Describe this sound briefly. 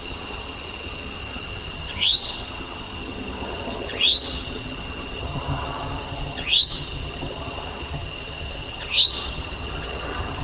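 Evening insect chorus holding two steady high-pitched tones.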